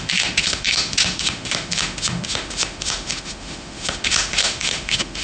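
A small deck of oracle cards being shuffled by hand: a rapid, uneven run of crisp card clicks.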